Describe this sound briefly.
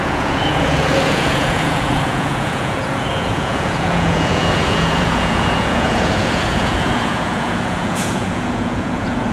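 Brissonneau et Lotz D-7142 diesel locomotive running as it slowly approaches, pulling loaded hopper cars. Short high-pitched squeals come now and then.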